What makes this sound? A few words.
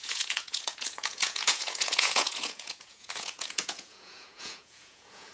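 foil wrapper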